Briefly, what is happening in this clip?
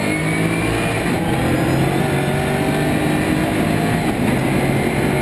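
Onboard sound of a Lotus Esprit V8 race car's V8 engine at racing speed, its pitch climbing again and again under acceleration and dropping at each gear change. Heard from inside the cockpit, with steady wind and tyre noise underneath.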